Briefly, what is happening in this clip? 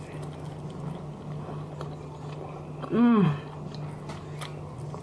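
A person biting into and chewing a barbecue chicken wing, with faint wet clicks and smacks of mouth and fingers.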